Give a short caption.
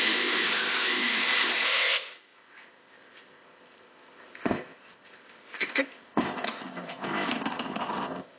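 Kobalt cordless drill boring an 11/32-inch bit through a metal fitting clamped in a vise: the motor whine rises as it spins up, runs steady while cutting.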